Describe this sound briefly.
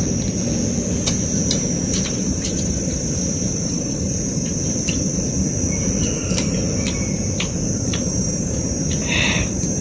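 Steady high-pitched chirring of crickets over a low background hum, with scattered sharp clicks and crunches from people eating crisp fried chicken feet.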